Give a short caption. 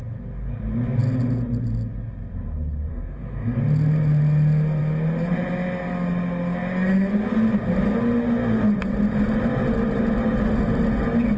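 Renault 5 GT Turbo rally car's turbocharged four-cylinder engine, heard from inside the cabin.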